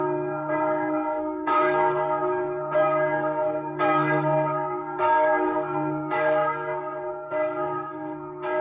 essen, old catholic church, bells - essen, friedenskirche, glocken
After listening to the ensemble of bells, you can now listen to the single bells each recorded seperately - starting with the biggest one.
Projekt - Klangpromenade Essen - topographic field recordings and social ambiences